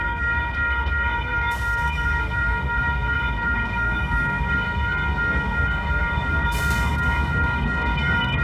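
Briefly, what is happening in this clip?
Railroad grade-crossing bell ringing in a quick, steady repeating pattern. Under it.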